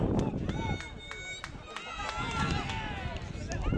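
Men's voices shouting and calling across a football pitch during play, over a low rumble, with a quick run of sharp taps in the first couple of seconds.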